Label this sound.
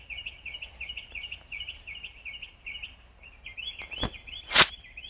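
bird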